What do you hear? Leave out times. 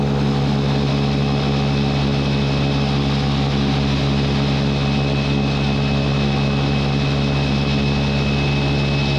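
Airboat's 383 stroker V8 and its propeller running at a steady cruising speed, with a thin, steady high whine above the engine.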